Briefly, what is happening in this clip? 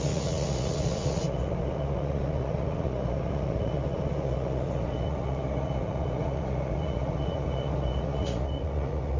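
Cummins ISL diesel of a New Flyer D40LF transit bus heard from inside the cabin, running steadily at idle.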